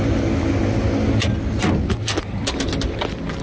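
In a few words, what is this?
condenser fan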